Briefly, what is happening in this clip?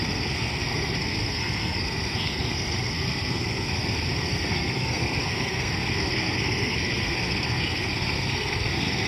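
Steady open-air bush ambience.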